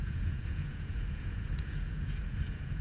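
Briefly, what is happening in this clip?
Riding a Yamaha scooter in the rain: a steady low rumble of wind and engine on the camera microphone.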